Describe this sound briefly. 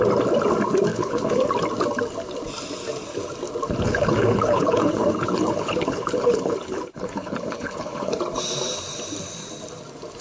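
Scuba diver breathing underwater.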